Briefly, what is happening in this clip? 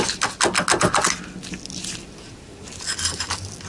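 Clicking and scraping of the oily internal parts of a NuVinci CVT bicycle hub being handled and shifted by gloved hands.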